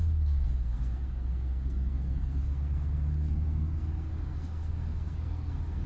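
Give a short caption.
Steady low rumble of a 2019 UAZ Patriot heard from inside the cabin: its ZMZ Pro petrol engine and tyre noise as it moves at low speed in traffic.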